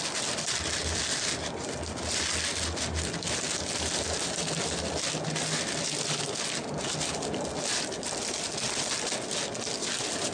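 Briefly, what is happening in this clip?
Disposable plastic gloves crinkling and rustling as hands handle and press gimbap pieces.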